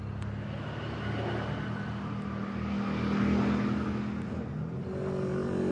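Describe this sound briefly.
Motor vehicle engines passing close by.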